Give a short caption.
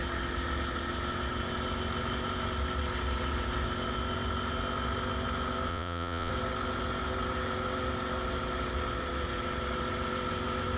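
Linhai ATV engine running steadily while riding along a road at a constant speed.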